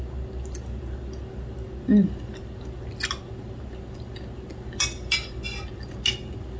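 A person chewing a mouthful of soft boiled breadfruit with wet mouth sounds, with a short closed-mouth hum about two seconds in and a few sharp clicks in the second half.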